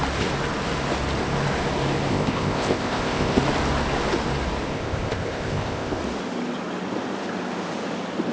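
Rushing, churning water and waves of a fast, rough canal current, with the steady low drone of a boat's twin outboard motors running past. The low drone drops away about six seconds in, leaving the water noise.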